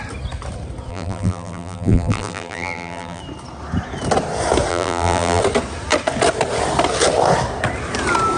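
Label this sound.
skateboard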